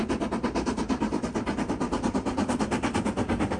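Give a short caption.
Steam train passing: the locomotive's rapid, even beat and the clatter of its carriages on the rails.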